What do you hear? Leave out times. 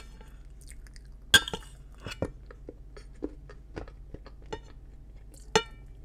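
Metal knife and fork clinking and scraping on a plate.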